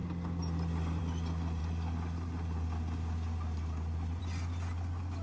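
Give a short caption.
Komatsu D51PX bulldozer's diesel engine running steadily as the machine works, its pitch dropping and rising a few times, with a few sharp metallic clanks.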